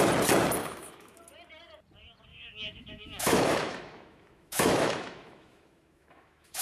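Belt-fed machine gun firing four short bursts of rapid shots, each followed by a ringing echo, at the start, about three and a half seconds in, around five seconds and near the end.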